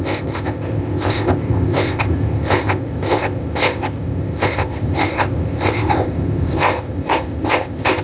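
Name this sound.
knife chopping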